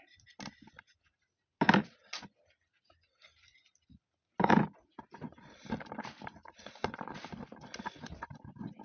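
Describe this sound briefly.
Fingers mixing rice and curry on a plate.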